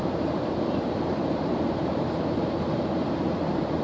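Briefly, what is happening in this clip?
Jet airliner cabin noise in cruise: an even, steady low rumble of engines and airflow heard through the fuselage, with no changes.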